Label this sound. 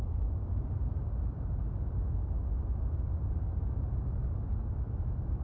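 drone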